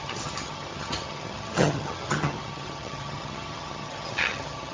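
A heavy thump about one and a half seconds in, a lighter knock half a second later, and a quick cluster of light clicks near the end.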